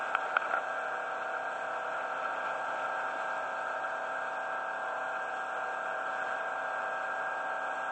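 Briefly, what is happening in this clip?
Boat engine running steadily under way, a constant drone with the rush of the moving boat.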